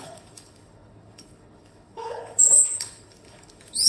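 A monkey gives two short, high-pitched squeals, one about two and a half seconds in and one near the end that rises and then falls, with a lower call just before the first. Between the calls there is light crinkling and clicking of plastic wrapping being handled.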